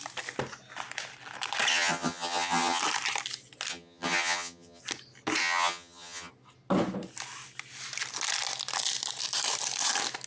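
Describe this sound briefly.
Metal Universe hockey-card packs being torn open, the wrappers tearing and crinkling in a series of irregular rustling bursts.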